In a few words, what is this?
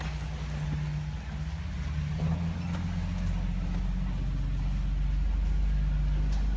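car engine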